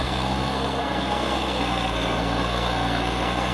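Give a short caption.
Kubota M9540 tractor's diesel engine running steadily, with a high whine riding over the engine note.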